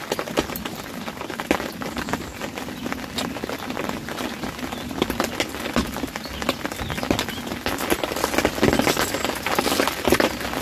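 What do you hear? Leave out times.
Rain pattering, with scattered drops ticking sharply close by at irregular intervals.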